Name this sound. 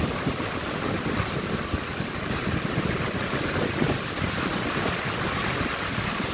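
ocean waves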